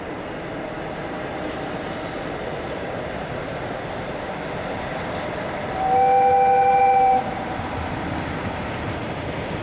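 A freight train hauled by an EF66 electric locomotive rolls steadily across a river bridge. About five and a half seconds in, an air horn sounds one two-note blast lasting about a second and a half.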